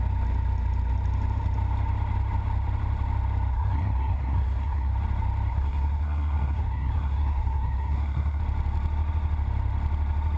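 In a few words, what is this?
motorcycle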